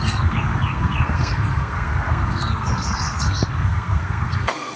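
Wild birds chirping over a steady low rumble of outdoor background noise, with a quick run of four falling notes about half a second in. The background stops abruptly shortly before the end.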